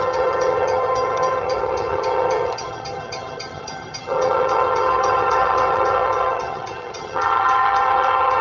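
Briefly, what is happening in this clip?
Horn of an approaching Amtrak GE P42DC diesel locomotive sounding a long series of blasts, mostly long with a few short ones, a steady chord of several notes. The low rumble of the train builds underneath as it draws near.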